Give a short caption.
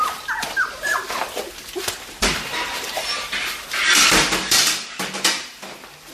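Two-and-a-half-week-old Australian Shepherd puppies squeaking and whimpering in a run of short, high, rising cries.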